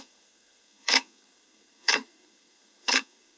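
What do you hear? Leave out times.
Clock ticking as a quiz countdown timer.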